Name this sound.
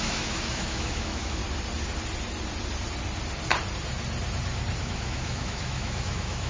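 rain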